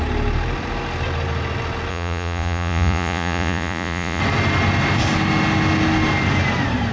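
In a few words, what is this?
vehicle engine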